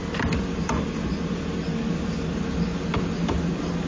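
A steady low electrical hum with about five short, sharp clicks and taps, the loudest near the end.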